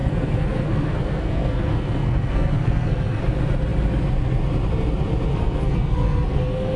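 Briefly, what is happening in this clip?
Steady rushing airflow noise in a glider cockpit in flight. Over it.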